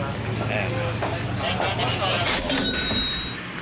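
Commuter train and station background: a steady low hum with people talking nearby. About two and a half seconds in it cuts abruptly to a quieter background with a faint high tone.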